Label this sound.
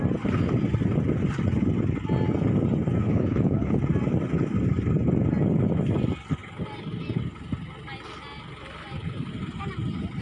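boat engine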